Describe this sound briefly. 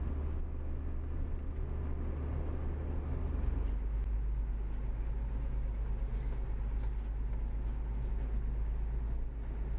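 Hino 500 truck's diesel engine heard from inside the cab while driving, a steady low drone. Its pitch and level shift a few times as the truck changes speed or gear.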